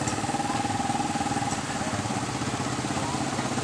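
Small off-road engines of several quad bikes and a dirt bike running together, a steady rapid putter with no big revs.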